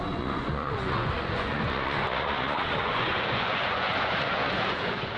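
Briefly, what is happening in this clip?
Military display aircraft flying past: a loud, steady rush of engine noise that dips briefly a few times.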